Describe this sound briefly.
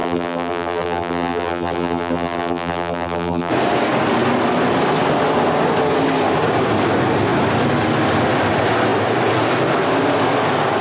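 A pack of IMCA Modified dirt-track race cars at racing speed, their V8 engines running loud and steady, the engine notes rising and falling as the cars go around the track.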